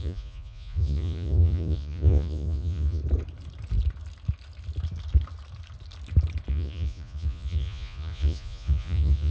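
Potato slices frying in oil in an aluminium pot, the oil bubbling and popping softly in the early stage of frying. Wind buffets the microphone with an uneven low rumble.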